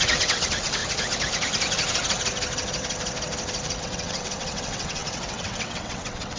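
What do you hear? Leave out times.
Electric ornithopter's small brushless motor and gear train running with a steady, rapid mechanical buzz as its film wings flap.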